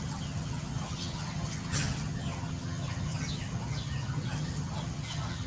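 Domestic fowl clucking and chirping in many short, falling calls several times a second, over a steady low hum, with one sharp click about one and a half seconds in.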